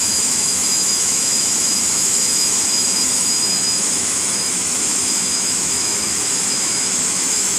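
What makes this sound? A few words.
jet engine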